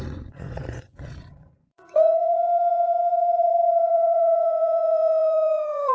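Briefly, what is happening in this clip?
A run of animal calls.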